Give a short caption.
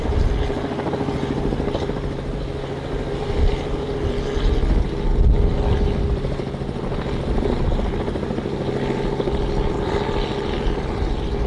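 Robinson R44 piston helicopter running steadily: a constant engine drone over an uneven low rotor rumble.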